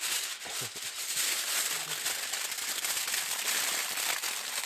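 Aluminium foil being crumpled and folded by hand around a chicken, a dense, continuous crinkling.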